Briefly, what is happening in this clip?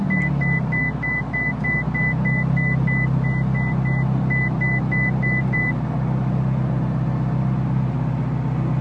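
Ferrari California T's retractable hardtop in operation: a steady low mechanical hum as the roof mechanism runs.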